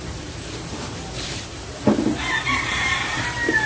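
A rooster crows once in the background, starting about two seconds in, with a long held call that drops in pitch at the end.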